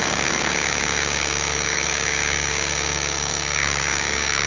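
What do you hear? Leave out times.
Electric T-Rex 500 RC helicopter heard from its onboard camera in flight: a steady whirring of the rotor and motor with a high, constant whine.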